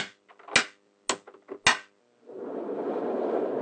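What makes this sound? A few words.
magnetic balls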